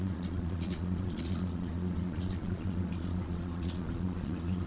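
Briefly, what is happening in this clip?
Coarse salt poured from a plastic jar and patted by hand over foil-wrapped pork belly to build a salt crust, giving scattered light crackles and rustles over a steady low hum.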